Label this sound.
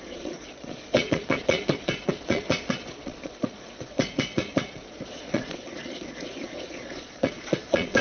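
cooking pot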